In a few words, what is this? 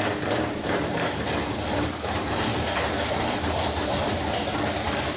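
truck engine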